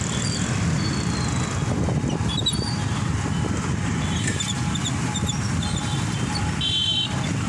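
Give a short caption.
Motorcycle and scooter engines running in a queue of road traffic, a steady low drone.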